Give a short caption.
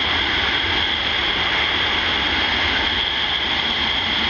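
Freefall wind rushing over a head-mounted camera's microphone, loud and steady with a constant high hiss.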